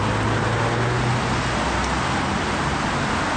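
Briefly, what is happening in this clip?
Steady road traffic from a busy multi-lane road, cars streaming past.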